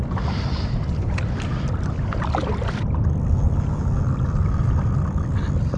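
Steady wind rumble on the microphone over open water, with light water sounds around the paddleboards and a few faint clicks.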